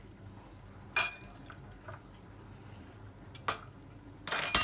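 Metal spoon clinking against dishes: one ringing tap about a second in, a lighter tap later, and a louder rattling clatter near the end.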